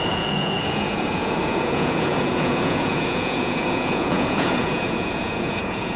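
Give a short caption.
Subway train running at the platform: a steady rumble of wheels on track.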